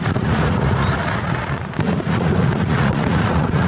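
Aerial fireworks display: many sharp bangs and crackles from bursting shells, one after another over a constant din.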